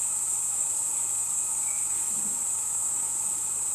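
A steady, high-pitched insect chorus of crickets, unbroken throughout, over a faint low steady hum.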